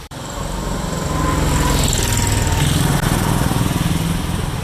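A motor vehicle's engine passing by on the street, building to its loudest about two to three seconds in, then easing off.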